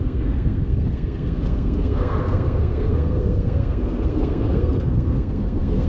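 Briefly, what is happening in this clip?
Mountain bike ridden along a dirt cross-country trail: a steady rush of wind on the microphone and tyre noise, with scattered light knocks and rattles over bumps.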